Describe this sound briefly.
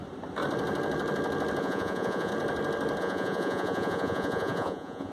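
Baby Lock Jubilant sewing machine stitching a double-folded hem.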